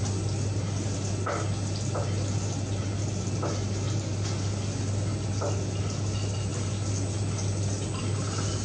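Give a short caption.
A pot of Scottish tablet mixture of sugar and condensed milk bubbling on the boil as it is stirred with a spoon, heading up to 118 °C, the soft-ball stage. A steady low hum runs underneath.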